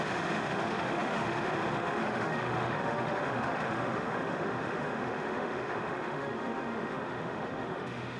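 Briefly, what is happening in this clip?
Original-type diesel engine of a KiHa 40 railcar, heard from inside the car, running steadily and getting gradually quieter.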